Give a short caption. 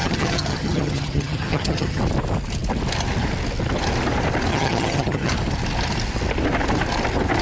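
Wind buffeting the microphone as a downhill mountain bike runs fast down a dirt trail, with a steady low rumble from the tyres and frequent clicks and rattles from the bike over bumps.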